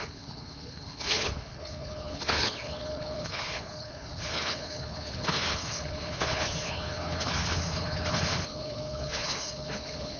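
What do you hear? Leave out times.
MIG welder tack-welding expanded steel mesh onto a rack frame.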